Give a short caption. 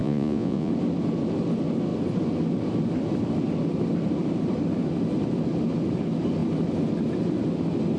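Steady cabin roar of an Airbus A321 in the climb, from its IAE V2500 engines and the airflow past the fuselage, heard from a window seat. A faint whine slowly rises in pitch through it.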